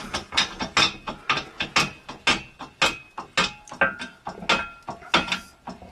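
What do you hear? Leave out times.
Hydraulic shop press being pumped by its hand lever.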